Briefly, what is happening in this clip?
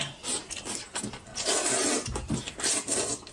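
Close-up eating sounds: chewing and crunching of food.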